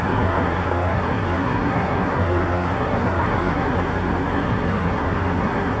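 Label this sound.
traffic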